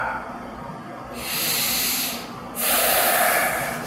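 A man breathing slowly and deeply, loud enough to hear: the end of an exhale at the very start, an inhale about one and a half seconds in, then a longer exhale about three seconds in.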